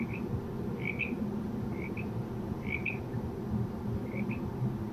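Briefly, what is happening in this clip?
Frogs calling.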